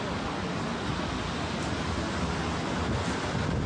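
Wind blowing on a phone's microphone over a steady outdoor hiss, swelling briefly near the end.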